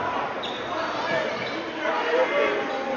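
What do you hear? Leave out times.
Basketball game sounds echoing in a gym: a ball bouncing on the hardwood court, with indistinct voices of players and spectators throughout.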